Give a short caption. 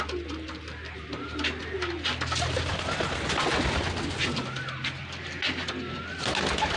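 Chikas high-flying pigeons cooing repeatedly.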